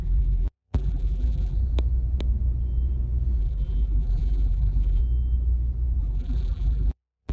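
A steady low rumble, with two short clicks about two seconds in. The sound cuts out completely for a moment twice, about half a second in and near the end.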